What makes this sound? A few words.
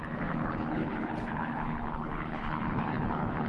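aircraft engine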